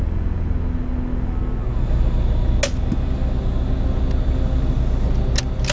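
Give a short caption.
Vehicle engine idling with a steady low rumble.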